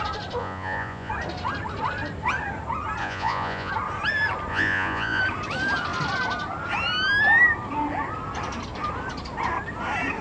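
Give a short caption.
A litter of young puppies whimpering and squealing, with many short high-pitched cries overlapping without a break.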